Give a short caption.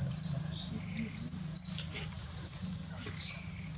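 Steady, high-pitched drone of forest insects, with short high chirps scattered throughout.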